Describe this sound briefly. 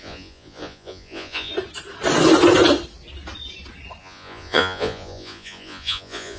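Close-miked eating: chewing.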